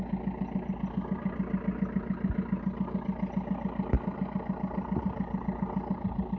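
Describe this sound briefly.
Diesel car engine running.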